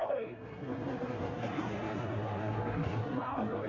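Dirt-track modified race cars running on the oval, a steady rough engine noise, with a loudspeaker voice briefly at the start and again near the end.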